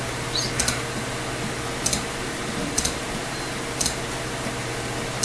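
Computer mouse buttons clicking: about six faint, sharp clicks, a second or so apart, while lines are being selected on screen, over a steady low hum.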